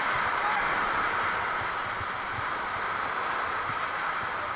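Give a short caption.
Steady rush of fast river water around a paddled raft, easing slowly.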